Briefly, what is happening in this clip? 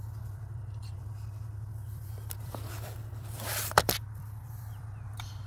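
Diesel truck engine idling, a steady low hum heard inside the cab, with a few short sharp noises over it.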